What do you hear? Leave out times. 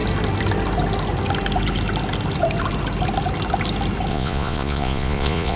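Water trickling steadily down a miniature waterfall in a model nativity scene, with small drips and plinks.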